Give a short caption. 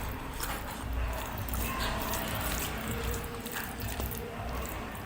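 Close-up eating sounds of rice and dal being eaten by hand: fingers squishing and mixing the soft rice and dal on the plate, with chewing and wet mouth clicks.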